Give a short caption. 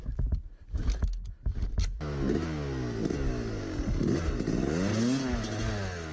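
Yamaha YZ250 two-stroke single-cylinder dirt bike.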